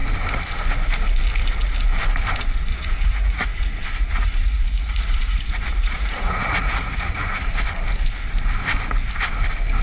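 Wind buffeting the microphone of a helmet camera on a moving bicycle, a steady low rumble, over the hiss of bicycle tyres rolling on wet asphalt. A few sharp clicks sound through it.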